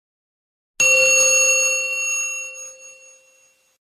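A single bell-like chime struck once about a second in, its ringing tone fading away over about two seconds.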